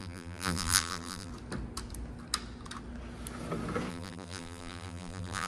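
Sliding screen door handled and opened, a scattered run of small clicks and taps over a low steady hum.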